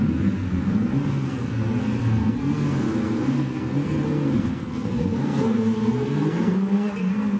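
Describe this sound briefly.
Mitsubishi Lancer Evolution rally car's turbocharged four-cylinder engine running at an uneven, wavering idle, its revs rising and falling.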